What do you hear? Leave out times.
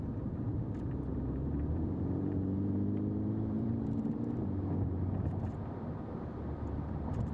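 VW Golf 6 GTI Edition 35's 2.0-litre turbocharged four-cylinder and tyres heard from inside the cabin while driving: a steady engine hum with road noise.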